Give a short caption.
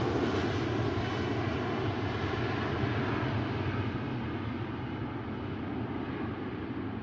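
KLM Airbus A330-200 jet engines at takeoff thrust as the airliner climbs past.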